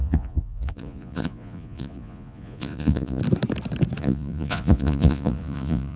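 Handling noise on a phone's microphone: clicks, scraping and knocks as the phone is moved about and rubbed against clothing, with the sharpest knocks about four and a half seconds in, over a low steady hum.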